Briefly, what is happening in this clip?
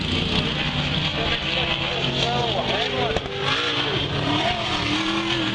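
Several sprint car V8 engines running on a dirt oval, their pitch rising and falling as the cars accelerate and back off around the turns.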